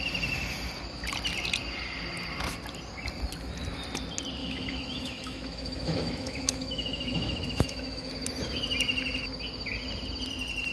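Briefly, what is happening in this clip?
Insects calling.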